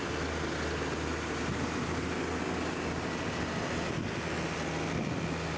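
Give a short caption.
Tractor diesel engine running steadily while its hydraulics raise a tipping trailer loaded with chopped maize.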